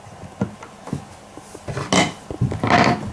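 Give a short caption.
Plastic K'nex pieces clicking and knocking as they are handled and fitted together.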